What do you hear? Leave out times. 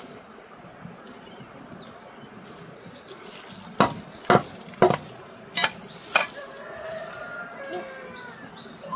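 Blade chopping on wood.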